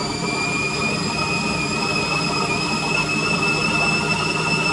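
Silvercrest Monsieur Cuisine Connect food processor's motor and blade running at speed 6, mixing thick waffle batter: a steady high whine that creeps slowly up in pitch.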